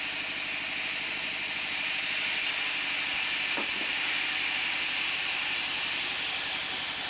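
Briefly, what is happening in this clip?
Band sawmill running steadily while cutting mango wood, a constant hiss over a low machine hum.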